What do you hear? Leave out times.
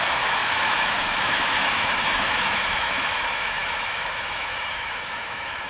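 Freight train of container flat wagons rolling past.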